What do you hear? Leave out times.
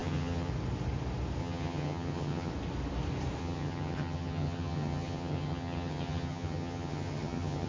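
Cabin sound of a 2012 Gillig Advantage Low Floor transit bus under way: a steady engine drone and road noise.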